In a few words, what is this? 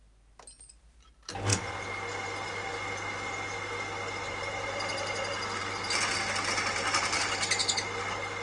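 drill press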